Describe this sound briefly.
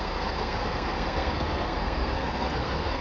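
Passenger train alongside a station platform, running with a steady, even noise and a constant low hum underneath.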